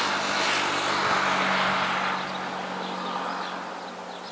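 Engine noise from a passing vehicle: a rushing sound swells for about two seconds and then fades, over a steady low hum. Birds chirp faintly near the end.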